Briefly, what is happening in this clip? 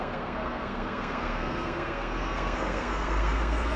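Road vehicle noise.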